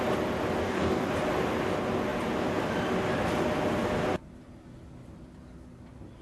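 EF81 electric locomotive standing at the platform with its cooling blowers running, a loud steady roar carrying two steady hum tones. About four seconds in, it cuts off abruptly to the much quieter, even rumble inside a sleeper car as the train starts moving out.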